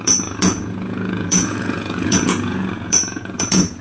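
Two metal-wheeled Beyblade spinning tops clashing in a plastic stadium. About eight sharp metallic clinks come at irregular intervals, some ringing briefly, over the faint steady whir of the tops spinning on the stadium floor.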